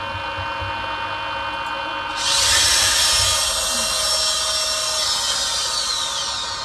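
Servo motors in a 3D-printed InMoov humanoid robot whining as its head turns and its arms move. A steady faint hum sits underneath. A louder, higher whine starts about two seconds in, and its pitch falls away near the end.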